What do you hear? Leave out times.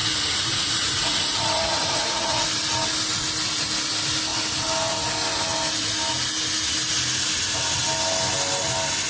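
UDM-2216 three-axis CNC machining center milling a steel mold core: a steady, harsh hiss of the cutter working the steel.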